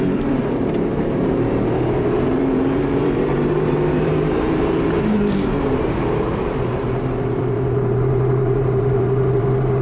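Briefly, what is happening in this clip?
A car cruising at a steady speed, heard from inside the cabin: a steady engine drone.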